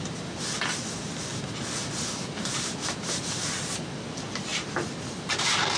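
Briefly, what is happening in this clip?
Hands rubbing paper, smoothing a freshly glued paper pocket flat onto a journal page: a soft, dry rustle in several uneven strokes.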